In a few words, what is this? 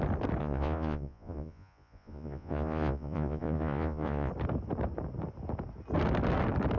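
wind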